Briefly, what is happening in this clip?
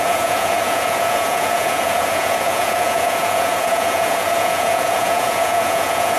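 Cine film projector running: a steady motor whir with a constant whine over hiss.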